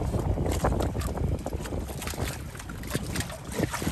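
Wind buffeting the microphone aboard a 29er sailing skiff, a steady rumble, with scattered knocks and taps from the boat and its rigging.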